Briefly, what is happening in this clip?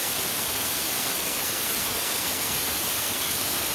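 Small waterfall spilling over rock ledges.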